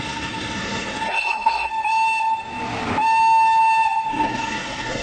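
Steam locomotive whistle blowing two long blasts with a short break between them, the second louder. Steady background noise runs beneath.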